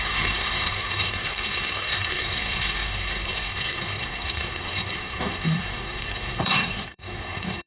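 Thin dosa batter sizzling and crackling on a hot cast-iron tawa as a ladle spreads it out in circles. Near the end a single sharp clink as a glass lid is set on the pan, after which the sound cuts off suddenly.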